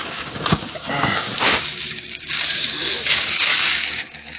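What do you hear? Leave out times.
Irregular rustling and handling noises, with a few sharp knocks, as a person moves about and handles things close to the microphone.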